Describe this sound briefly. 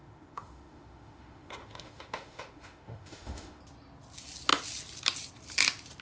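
Chopsticks beating eggs in a ceramic bowl.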